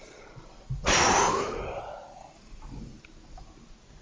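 A man's single heavy exhale, a sigh close to the microphone about a second in, fading out over about a second. A few faint clicks follow near the end.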